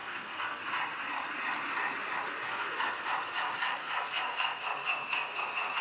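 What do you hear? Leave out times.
Steam locomotive sounds accompanying a model train.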